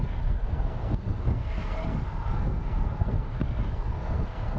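Cabin noise inside a moving passenger jeep: a steady low rumble of engine and road, with wind buffeting the microphone.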